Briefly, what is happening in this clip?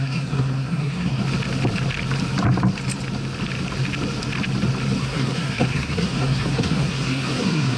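A sailing yacht under sail: water rushing along the hull and wind, a steady rushing noise with a low rumble underneath.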